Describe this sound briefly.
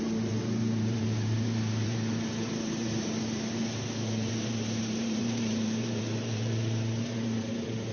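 Kubota ZG222 zero-turn mower and its towed Cyclone Rake leaf vacuum running: a steady engine drone with the rush of the vacuum's blower.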